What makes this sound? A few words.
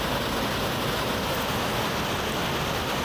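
creek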